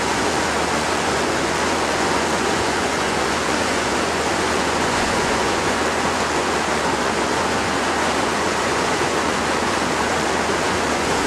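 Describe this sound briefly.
Steady rushing noise of grain-unloading equipment: a drive-over conveyor running under a grain semi-trailer's hopper while it is unloaded, with a faint low hum under it.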